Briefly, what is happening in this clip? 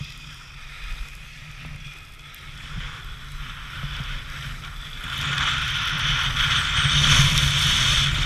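Skis hissing and scraping over packed groomed snow during a downhill run, with wind rumbling on the microphone.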